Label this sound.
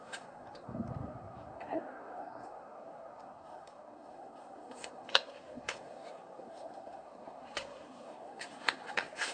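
playing cards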